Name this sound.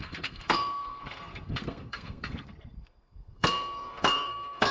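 gunshots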